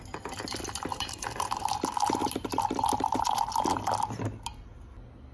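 Water pouring from a thermo pot's dispenser spout into a stainless steel gooseneck kettle, splashing as it fills. The filling takes on a clear note about one and a half seconds in. The stream cuts off suddenly about four and a half seconds in.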